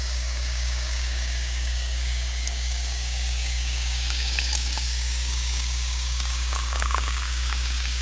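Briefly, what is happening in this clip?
Coca-Cola poured from a can into a tumbler: a steady pouring stream with the soda fizzing, and scattered small crackles of bubbles throughout.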